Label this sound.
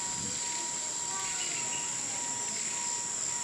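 electrical whine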